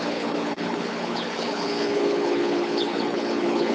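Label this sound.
bird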